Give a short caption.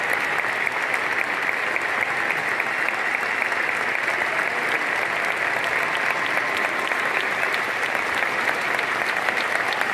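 Large concert audience applauding steadily.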